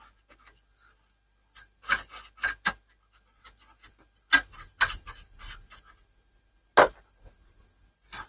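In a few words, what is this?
tool handling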